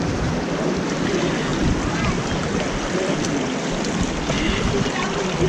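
Shallow creek water running over rocks.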